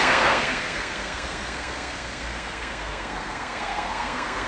Waiting for friends, I took a few time to record this road. I'm thinking about people living here. How is this possible ?
Mons, Belgium, 2 December 2017